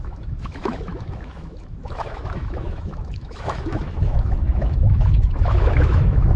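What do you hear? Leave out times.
Canoe paddle strokes in lake water.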